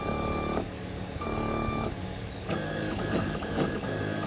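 Stepper motors of a Prusa i3-clone 3D printer whining as it prints a small PLA test cube. The pitch changes with each short move, giving a run of steady tones that jump to a new note every half second to a second.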